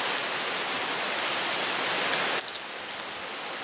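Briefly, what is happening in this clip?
Heavy rain pouring onto paving stones and garden foliage, a dense, steady hiss of falling and splashing drops.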